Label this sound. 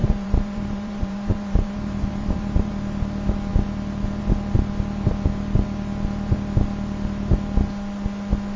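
hum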